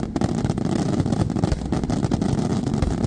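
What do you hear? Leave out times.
Fireworks display in a dense barrage: low comets, fountains and aerial shells firing one over another in continuous rapid bangs and crackle, with no break.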